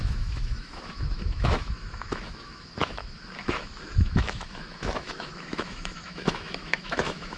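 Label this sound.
footsteps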